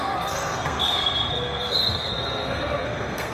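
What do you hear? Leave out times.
Basketball bouncing on a hardwood court amid players' and spectators' voices in an echoing gym.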